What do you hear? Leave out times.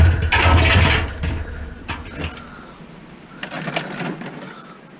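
Scrap electrical wire offcuts rustling and knocking against the sides of a plastic bin as a gloved hand pushes them down.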